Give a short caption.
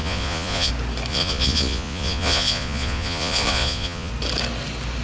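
Dry cat kibble rattling and clicking into ceramic bowls, with clinks as the bowls are handled.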